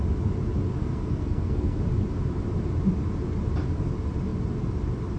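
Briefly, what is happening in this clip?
Cabin noise inside a Class 450 Desiro electric multiple unit under way: a steady low rumble of wheels on the track, with a faint steady high whine running over it.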